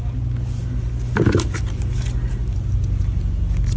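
Scissors making a few faint snips as they trim a small piece of cardboard.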